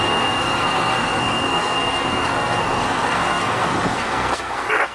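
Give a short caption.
Fire rescue truck heard from inside the cab while driving: steady engine and road rumble.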